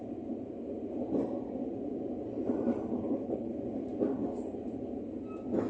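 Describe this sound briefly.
Former Tokyo Metro 05 series electric commuter train running along the track, heard from inside its driver's cab.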